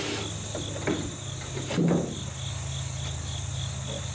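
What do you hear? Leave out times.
Crickets chirping steadily, with a few light clicks and three louder short knocks or thumps as the tractor's condenser is pushed and slid along its mounting track.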